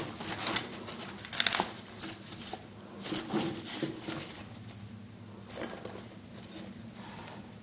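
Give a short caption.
Polystyrene packing peanuts rustling and crinkling against the sides of a cardboard box as a ferret burrows and thrashes among them. The noise comes in uneven bursts with short lulls.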